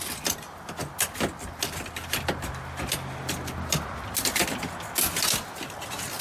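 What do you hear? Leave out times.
Metal keyblade of a Seattle Rapid Access Tool (SEARAT) clicking and scraping irregularly against a commercial door's latch and strike plate as the lock is jimmied open.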